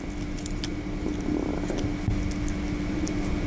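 Light clicks and ticks of small plastic and metal parts of a dismantled miniature synchronous motor being turned over and fitted together in the hands, with one sharper click about two seconds in, over a faint steady hum.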